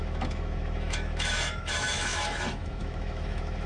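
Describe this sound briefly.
Hand ratchet wrench on a socket extension working a bolt: a few single clicks.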